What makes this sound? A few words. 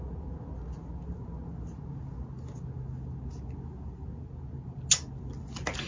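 woman's voice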